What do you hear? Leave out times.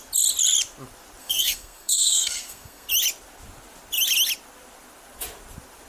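Budgerigar chicks begging while being hand-fed from a spoon.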